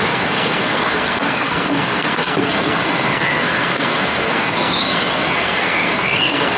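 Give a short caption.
Footsteps and twigs snapping underfoot on a stony, muddy stream bank.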